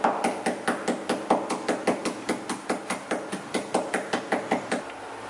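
Peanuts wrapped in paper being pounded on a wooden chopping board with the back of a metal ladle, used in place of a mallet to crush them. The blows come quickly and evenly, about five a second, and stop about four and a half seconds in.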